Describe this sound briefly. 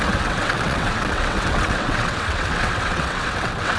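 Heavy rain pelting a car's roof and windshield, heard from inside the cabin as a dense, steady hiss over a low rumble from the moving car.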